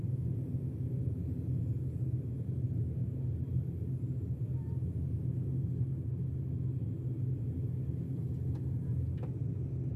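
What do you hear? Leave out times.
Steady low drone of an ATR 72-500's turboprop engines and propellers, heard from inside the passenger cabin.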